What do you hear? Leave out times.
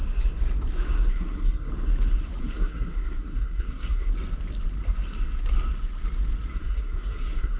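Wind rumbling on the microphone over water sloshing and lapping against a stand-up paddleboard at sea.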